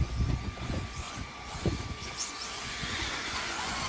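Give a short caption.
Electric 1/10-scale RC off-road buggies racing on a dirt track: a steady mix of motor whine and tyres on the loose clay, with a few light knocks.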